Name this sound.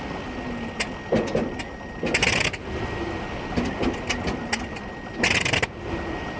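aircraft engine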